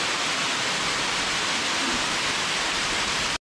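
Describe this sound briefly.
Waterfall rushing, a steady, full hiss of falling water.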